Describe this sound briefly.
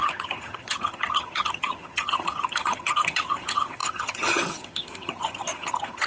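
Close-up chewing and biting of fried duck coated in soy sauce and chili: a dense run of crisp crunches and mouth clicks.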